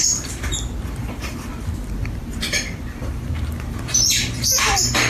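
Xoloitzcuintli puppies giving short, high-pitched squeaks as they play-wrestle: one early, one near the middle, and a cluster of three near the end.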